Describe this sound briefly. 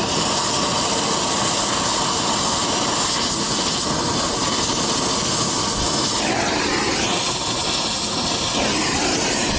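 Oxy-fuel brazing torch flame hissing steadily while it heats a leaking copper joint on a heat pump's refrigerant manifold for brazing with filler rod.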